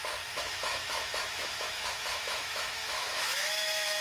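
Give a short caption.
Cordless drill running in short bursts to spin a cylinder-head valve through a piece of sprinkler tubing, with valve lapping compound grinding between the valve face and its seat. The grinding is the sound wanted when lapping the valves to seal in the head.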